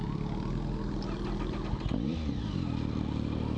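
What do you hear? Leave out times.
Motorcycle engine running as the bike pulls away in traffic.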